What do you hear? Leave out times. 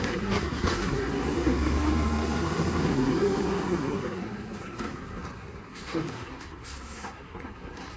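Peterbilt 320 automated side-loader garbage truck with its natural-gas engine running as it works the curb, its side arm grabbing and dumping recycling carts with repeated clacks and bangs.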